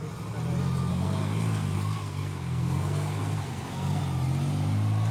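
Off-road buggy's engine revving under load as it climbs a dirt slope, its pitch rising and falling, dipping just before four seconds and climbing again near the end.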